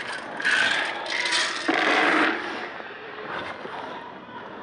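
Dry pig feed rattling and scraping in a bucket as it is scooped and tipped out for the sows, in two bursts: a short one about half a second in and a longer, louder one about two seconds in.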